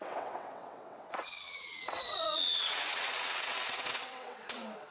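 A consumer firework going off: a sudden loud high whistle about a second in, sliding slowly down in pitch, over a hissing, crackling spray that runs on for a few seconds and fades. It ends with a single sharp crack near the end.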